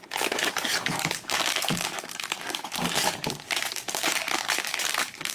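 Cardboard blind box being opened, then the foil bag inside crinkling continuously as hands pull it out and open it.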